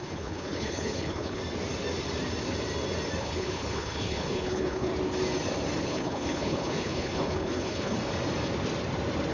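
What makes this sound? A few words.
diesel locomotive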